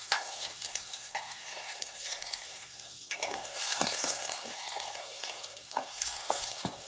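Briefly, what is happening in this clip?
Drop scone batter sizzling and crackling in hot oil in a frying pan.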